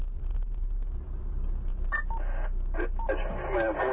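Low steady rumble of a moving vehicle heard from inside, with scattered clicks. About two seconds in a two-way radio gives short beeps, and from about three seconds in a voice comes over the radio.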